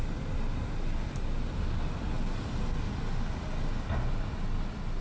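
Low, steady rumble of churning, surging water as an Amels superyacht's hull slides sideways off the launch ways into the river during a side launch, with a single knock about three and a half seconds in.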